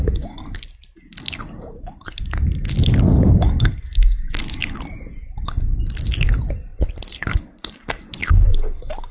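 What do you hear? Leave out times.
Close-miked ASMR mouth sounds: rapid wet clicks and smacks of lips and tongue.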